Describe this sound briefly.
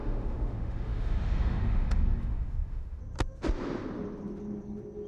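Iranian-made Heckler & Koch G3 battle rifle in 7.62 NATO firing a string of loud single shots and close pairs, unevenly spaced.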